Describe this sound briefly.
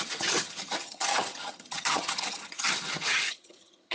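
A ceramic kitchen knife shredding cabbage on a wooden cutting board.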